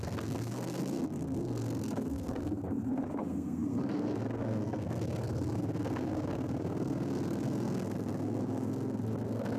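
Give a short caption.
Motorcycle engines running at road speed, the engine note stepping up and down a few times, with wind rushing over the microphone.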